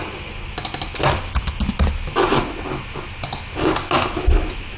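Irregular clicks and taps of a computer keyboard and mouse, in small clusters of a few strokes.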